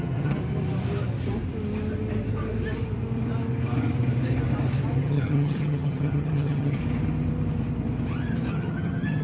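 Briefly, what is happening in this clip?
A single-deck service bus's engine and drivetrain, heard from inside the passenger cabin as the bus pulls away and accelerates.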